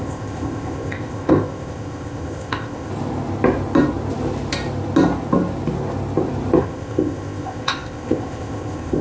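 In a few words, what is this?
stirring spoon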